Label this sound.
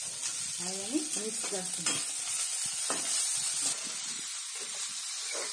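frying food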